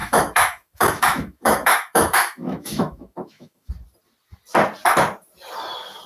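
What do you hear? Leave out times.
A table tennis rally.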